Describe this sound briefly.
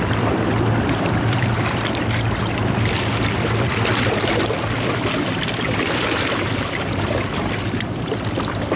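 Small sea waves washing and splashing against shoreline rocks, a continuous rushing and sloshing that swells and eases.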